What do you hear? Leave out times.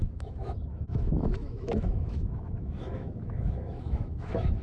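Stunt scooter wheels rolling on a hard court, a steady low rumble, with sharp clacks and knocks of the scooter and the rider's feet scattered through as flatland tricks are done.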